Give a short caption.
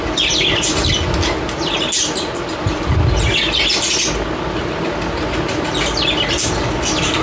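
Small pet parrots in a cage chirping and squawking: short, sharp calls scattered irregularly, several at a time, over a steady low hum.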